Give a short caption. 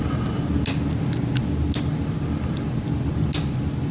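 Sharp, irregular metallic clicks of a steel hook pick and tension wrench working the spool-pinned cylinder of an Abus Silver Rock padlock.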